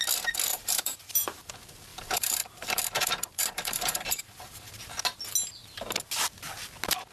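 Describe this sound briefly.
Steel hand tools clicking and clinking irregularly on the front suspension as a wrench works loose the nut and bolt of a worn lower ball joint, with a few sharper metallic knocks that ring briefly.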